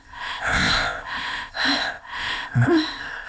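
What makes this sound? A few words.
breathing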